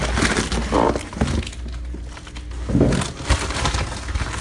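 Rustling and crinkling of packaging in several irregular bursts as a bagged action figure is taken out of a cardboard box: the box being shifted and a clear plastic bag being handled.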